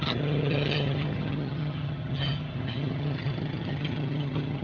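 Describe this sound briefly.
An engine running steadily.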